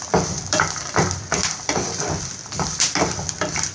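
Wooden spatula stirring and scraping dry-roasting groundnuts, coriander seeds and grated coconut around a nonstick pan with no oil, in irregular strokes about two a second.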